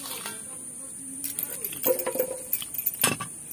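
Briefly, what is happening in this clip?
Light clicks and taps from hands handling garlic, a boti blade and a steel bowl.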